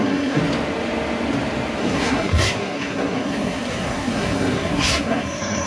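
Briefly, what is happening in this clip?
Kovosvit Compact A35 automatic lathe running, with coolant spraying in the machining area: a steady mechanical din with a few sharp knocks.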